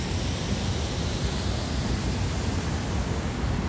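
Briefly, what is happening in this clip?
Steady rush of river water pouring over a low curved weir into foaming white water.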